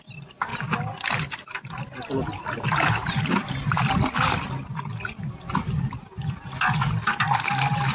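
Live fish flapping and splashing in shallow water inside a hauled-in mesh net, heard as irregular wet slaps and sloshes.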